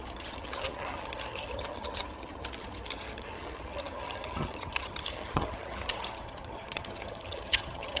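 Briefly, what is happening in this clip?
Hands pulling apart a whole roast chicken: moist tearing of the meat and crackling of the roasted skin.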